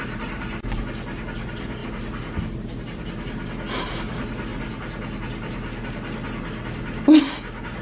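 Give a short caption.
Dogs panting steadily with their tongues out, tired and hot after a long walk and play at the dog park.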